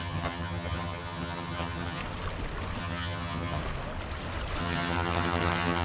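Wind buffeting the microphone over the wash of waves against a rock jetty, the surf swelling louder about five seconds in.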